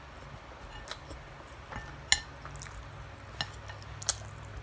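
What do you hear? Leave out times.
Close-up eating: soft chewing and wet mouth clicks of a person eating siomai and rice, with a few light clinks of a spoon on a plate.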